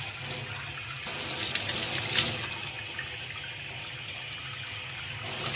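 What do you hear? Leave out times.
Tap water running and splashing in a sink while a soapy baby chimpanzee is bathed, with irregular splashes throughout.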